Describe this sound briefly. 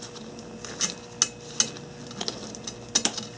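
Light clicks and ticks of a thin metal pick working against a plastic automotive wiring connector, prying at a terminal's retaining clip; about a dozen scattered clicks.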